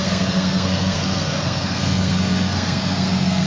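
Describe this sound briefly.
Kubota DC-70 combine harvester working.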